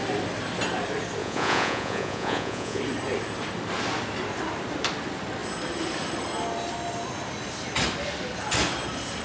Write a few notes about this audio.
Walking in a small alley, Traditional Market, Traffic Sound, Freezer sound, Zoom H4n